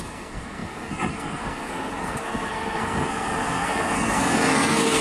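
A car driving up the road and passing close by, its engine and tyres growing steadily louder to a peak near the end.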